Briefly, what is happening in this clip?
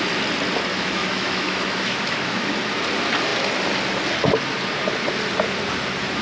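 Steady even hiss of room noise.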